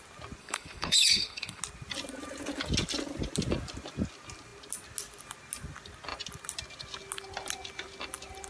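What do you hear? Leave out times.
Rose-ringed parakeets cracking and nibbling seeds, a scatter of small clicks and crunches.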